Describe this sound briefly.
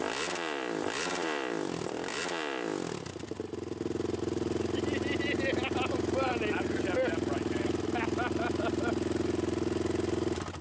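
Honda TRX450R's single-cylinder four-stroke engine, through a DASA Racing shorty exhaust, idling loud and steady.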